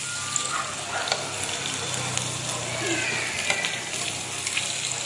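Chicken and chopped meat sizzling steadily on a ridged tabletop grill pan, with a few light clicks of metal tongs moving the pieces.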